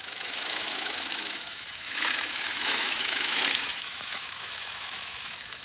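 Hand-cranked chest-mounted broadcast spreader spinning and flinging seed, a rapid steady whirring rattle that is louder in two stretches and eases over the last couple of seconds.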